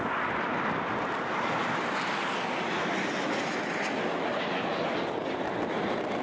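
Steady jet roar from several BAE Hawk T1 jets of the Red Arrows flying their display overhead, a loud even rushing noise that holds at the same level.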